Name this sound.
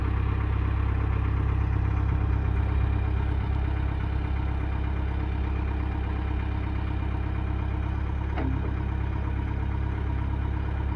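telehandler engine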